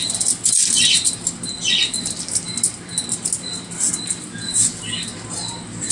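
Aluminium foil crinkling and rustling in irregular, quiet crackles as hands fold a chapati wrap on it.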